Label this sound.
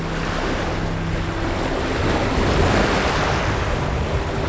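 waves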